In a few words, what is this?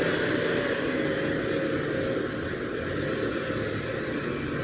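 dump truck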